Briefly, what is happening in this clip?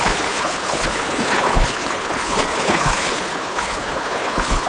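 River water rushing over a shallow, stony riffle: a steady hiss of flowing water.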